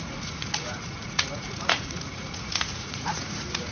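Open fire of dry sticks and palm fronds crackling, with irregular sharp pops over a steady hiss.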